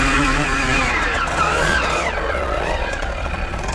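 Small trials motorcycle engine running under throttle, its pitch wavering up and down, then dropping and fading about two seconds in.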